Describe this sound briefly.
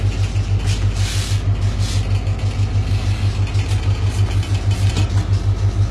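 Iveco Eurocargo lorry's diesel engine idling, heard from inside the coach-built living area as a steady low rumble with a fast, even pulse.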